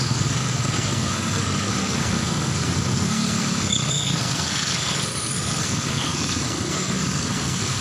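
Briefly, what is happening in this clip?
Heavy traffic of motorcycles, cars and buses running on a rain-soaked road: a steady low engine drone under the even hiss of heavy rain and wet tyres.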